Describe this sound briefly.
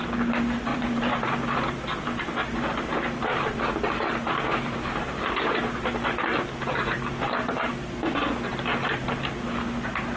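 Cardboard box being handled and its tabs and flaps worked open by hand: irregular scraping, tapping and clicking of cardboard throughout, with a low hum that comes and goes.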